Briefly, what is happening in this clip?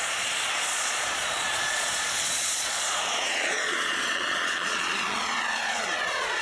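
Turbine engine of a CARF J-10 radio-controlled model jet in flight.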